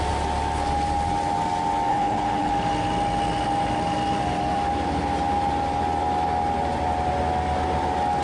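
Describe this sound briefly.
Hino truck's diesel engine running under load at steady revs, a steady high drone over a low rumble.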